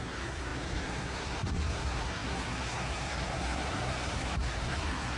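Seawater pouring out from the bottom of a flooded SUV's open door and splashing onto the ground in a steady rush. A couple of low thumps come through, about one and a half seconds in and again near the end.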